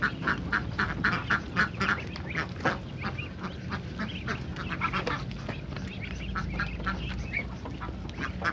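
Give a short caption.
A flock of domestic ducks quacking in fast runs of repeated calls, several birds overlapping.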